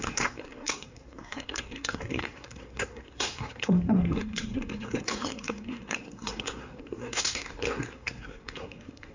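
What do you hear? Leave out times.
A person biting, tearing and chewing cooked duck meat off the bone, close to the microphone: an irregular run of sharp crackles, crunches and mouth smacks.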